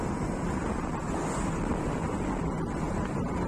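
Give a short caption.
Steady wind rushing over the microphone of a moving road vehicle, mixed with the running noise of the vehicle and its tyres on the road.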